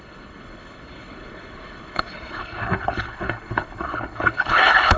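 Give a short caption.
Wind rushing over an action camera's microphone during a tandem paraglider flight, swelling and easing in gusts, with sharp clicks and knocks from the hand-held camera pole.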